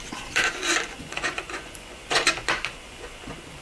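3D-printed plastic parts clicking and clacking as the peg joint of two reel-stand pieces is worked, a tight fit. A sharp click at the start, a couple more about half a second to a second in, and a quick cluster of clicks around two and a half seconds.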